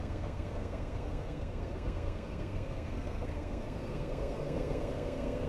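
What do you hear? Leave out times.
Motorcycle engine running at highway speed, mixed with a steady rush of wind and road noise, easing off slightly as the bike slows.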